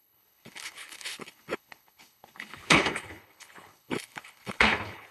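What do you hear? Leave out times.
Wooden kitchen cabinet doors being handled.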